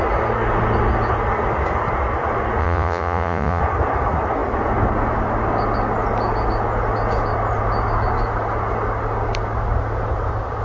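A steady low rumble with a constant hum, typical of a distant engine running, with faint high chirps in short groups over it.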